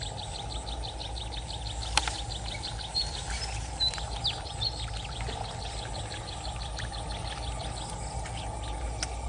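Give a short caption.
Small birds chirping in rapid, ticking trills over a steady low background noise.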